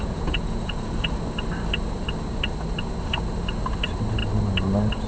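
Car turn-signal indicator clicking steadily in the cabin, about three clicks a second, over a low engine and road hum.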